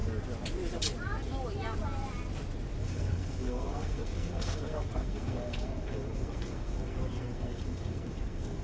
Sanmin, Kaohsiung - inside the Trains